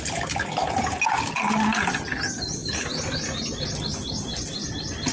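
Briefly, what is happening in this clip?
Eating and table sounds as a pitcher of iced drink is handled.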